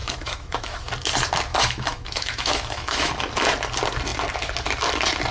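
Foil trading-card pack wrapper crinkling and tearing as it is pulled open by hand, in irregular crackles that are a little louder about one, one and a half, three and a half and four and a half seconds in.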